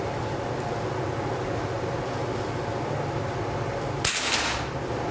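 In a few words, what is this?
rifle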